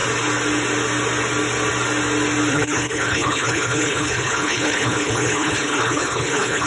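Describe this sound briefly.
SuperFlow SF-1020 flow bench running steadily, its motors pulling air through a Harley-Davidson CVO 110-inch cylinder head's port during a flow test: a constant loud rush of air with a steady hum.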